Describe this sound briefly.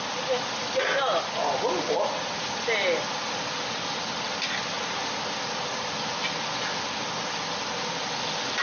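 Battered mushroom pieces deep-frying in a wok of hot oil: a steady sizzle and bubbling, with a metal spatula stirring and now and then clicking against the wok.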